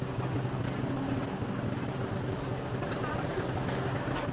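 Street-market ambience: a steady low mechanical hum with indistinct chatter of people in the background.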